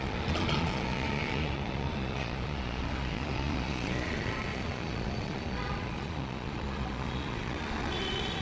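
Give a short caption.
Busy city road traffic: a steady, loud low rumble of passing engines and tyres.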